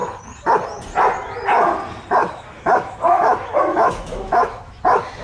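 A German Shepherd barking steadily and rhythmically, about two loud barks a second, the bark-and-hold ('late') of protection training at a hiding blind.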